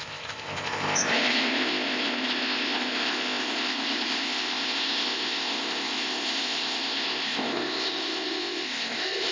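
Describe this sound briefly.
Engine of a mini pulling tractor running hard under load as it drags a pulling sled.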